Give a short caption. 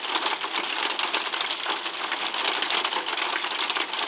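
Steady rain falling: a dense, even ticking of drops over a continuous hiss.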